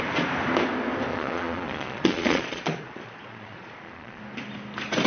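A dull knife scraping and sawing through corrugated cardboard, with crackling and tearing as the box side gives way, and a loud crunch of cardboard a little past five seconds in as a cut side is bent down.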